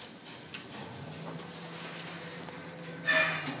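Steady low hum inside a ThyssenKrupp ISIS traction elevator cab, coming in about a second in and holding steady. A voice starts near the end.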